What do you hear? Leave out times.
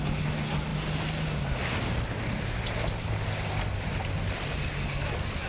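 Motorboat engine running under way.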